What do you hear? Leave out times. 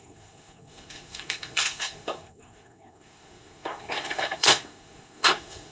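A replica katana drawn fast from its scabbard and put back.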